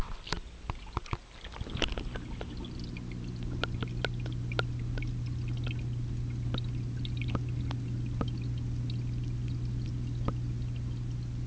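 Aquarium pump setting in about two seconds in with a steady low hum and a wash of water noise. Sharp clicks and knocks come before it, and a few scattered ticks follow.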